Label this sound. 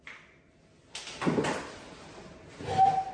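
voices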